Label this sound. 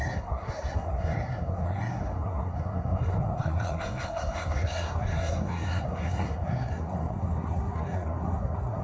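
bird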